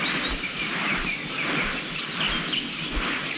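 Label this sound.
birds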